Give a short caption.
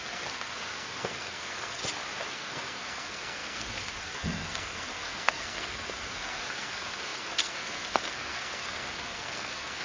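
Arum flower stalks being peeled by hand and trimmed on a boti blade, giving a few crisp snaps and clicks over a steady hiss.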